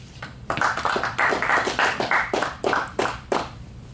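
Audience applauding, starting just under a second in and thinning out into a few separate last claps near the end.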